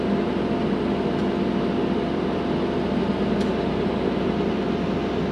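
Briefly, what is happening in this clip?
Combine harvester's diesel engine running steadily, a constant drone with no change in speed.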